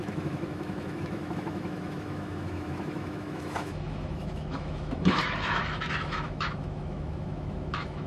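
Wooden craft stick stirring epoxy on a piece of cardboard: soft scraping, with a louder spell of scraping and handling noise about halfway through and a short click near the end.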